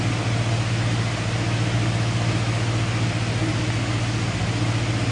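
Steady low machine hum over an even hiss.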